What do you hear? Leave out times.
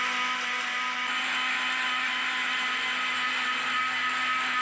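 Electric kitchen mixer grinder with a steel jar blending carrot, ginger, lime juice, water and ice cubes, its motor running steadily at full speed.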